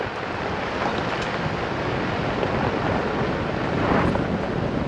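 Steady rushing noise with a low rumble, typical of wind buffeting the microphone.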